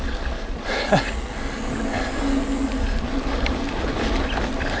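Ibis Mojo HDR650 mountain bike rolling fast down a dirt forest trail: steady tyre rumble and wind buffeting on the chest-mounted camera, with occasional light knocks from the bike.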